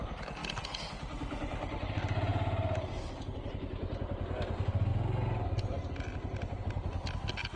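A motorcycle engine running, its low pulsing note swelling louder twice. The microphone is muffled and rubbed by shirt fabric.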